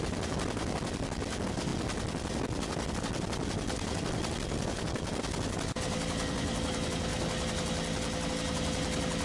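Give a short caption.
Bell UH-1 Huey helicopter heard from inside the cabin in flight: the two-bladed main rotor's rapid, steady beating under a steady turbine and gearbox whine.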